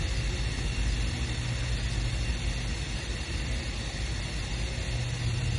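Steady low rumble with an even hiss over it, cutting off abruptly about five and a half seconds in.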